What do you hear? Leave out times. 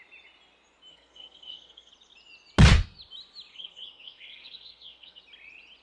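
Birds calling around the campsite.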